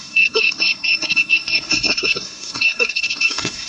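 Handheld metal-detecting pinpointer beeping in rapid bursts of short, high beeps, about six a second, as it is probed through the soil of a hole: it is signalling buried metal, which the detectorist thinks may be cartridge cases. Soft scrapes of soil and dry grass come in between the beeps.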